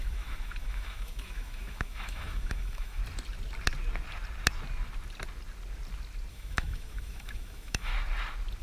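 Canoe paddling: the paddle blade swishes through the water every few seconds, with several sharp knocks of the paddle against the canoe. A steady low rumble runs underneath.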